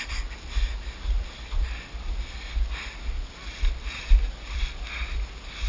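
Footsteps on dry grass at a steady walk, about two strides a second, with low thumps and rumble from the body-worn camera jolting at each step.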